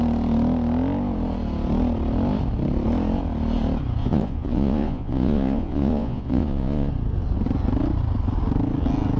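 KTM 450 EXC's single-cylinder four-stroke engine under hard racing throttle, revving up and dropping again and again as the rider works the throttle and gears, with several quick rev rises and dips in the middle.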